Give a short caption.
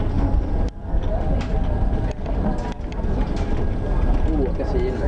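Cabin noise of a Flyer electric trolleybus in motion.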